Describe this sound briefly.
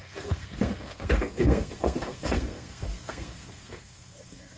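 Firework mortar shell's fuse sputtering and crackling.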